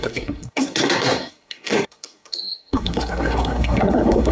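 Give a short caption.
Clicks and paper rustling as a paper filter is put into a drip coffee maker.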